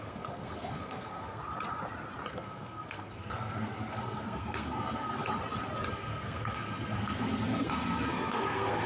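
Street traffic noise: a steady hum of cars with a thin steady tone and scattered small clicks, growing a little louder near the end.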